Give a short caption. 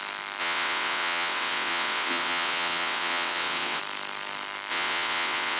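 YesWelder TIG-250P AC TIG arc buzzing steadily on aluminum, with no filler rod and up to 200 amps on the foot pedal.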